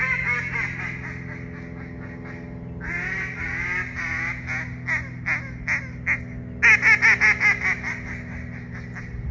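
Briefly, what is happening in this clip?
Custom duck call of green-dyed burl with a cocobolo toneboard, blown in a series of duck quacks. There are single quacks, a few drawn-out notes, and fast runs of quacks that start loud and taper off.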